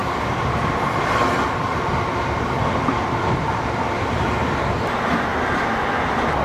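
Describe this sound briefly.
Steady running noise of a passenger train heard from inside the carriage: a continuous rumble of the train moving along the track.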